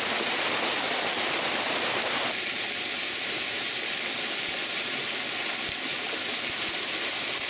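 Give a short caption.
Small stream cascading over rocks in little waterfalls: a steady rush of water.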